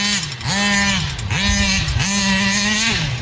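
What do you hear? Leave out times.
Two-stroke engine of a gas-powered large-scale RC car running well, revving up and easing off again and again as the car is driven around, its pitch rising and falling. It comes through loudest in several close passes and fades between them when the car runs farther off.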